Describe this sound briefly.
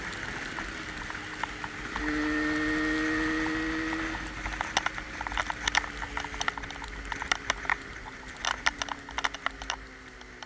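Yamaha RD350 two-stroke parallel-twin engine running under the rider.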